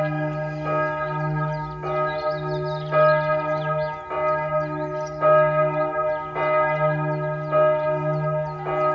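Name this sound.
church bell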